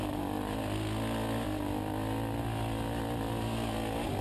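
Dirt bike engine running hard on a wooded race trail, heard from on the bike, its pitch rising and falling as the rider works the throttle.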